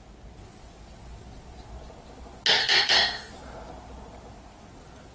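Three quick sharp clicks of a makeup brush and eyeshadow palette being handled, about halfway through, the last one trailing off briefly. The room is otherwise near-silent.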